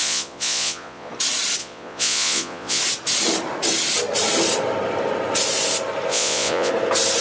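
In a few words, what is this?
spray gun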